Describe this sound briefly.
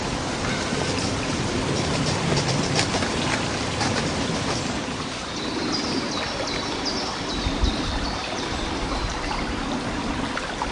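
Small creek running steadily.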